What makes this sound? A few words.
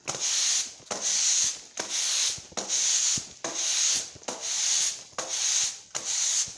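broom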